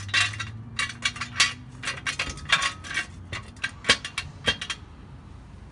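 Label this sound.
jack stand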